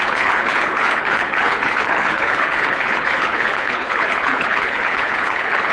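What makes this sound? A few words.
crowd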